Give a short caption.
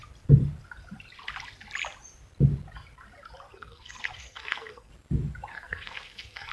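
River water sloshing and trickling in a regular rhythm: a dull low knock.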